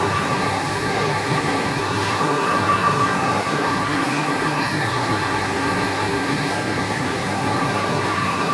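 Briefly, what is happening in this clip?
CNC router running while it cuts a sign board.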